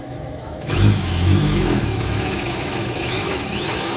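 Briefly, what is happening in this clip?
Drill press motor running.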